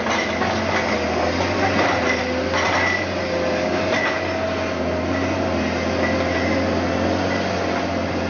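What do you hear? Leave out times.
Forestry forwarder's diesel engine running steadily as the tracked machine drives, with a wavering hydraulic whine over it and small metallic clinks from the track chains on its bogie wheels.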